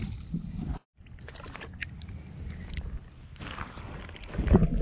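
A small blue crab tossed back splashes into the water, then the sound switches to that of a camera under water: muffled water noise with scattered clicks, and a loud low rush of water near the end.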